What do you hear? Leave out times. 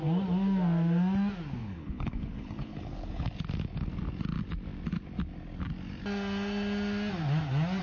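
Two-stroke chainsaw running at high revs and cutting wood, its engine note dipping and recovering again and again as the chain bites.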